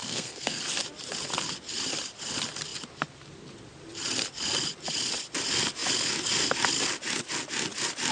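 Bow drill: the wooden spindle grinds in the fireboard's socket with each back-and-forth bow stroke as the hole is burned in before a notch is cut. The strokes pause briefly a little before halfway, then resume in a quicker, steady rhythm.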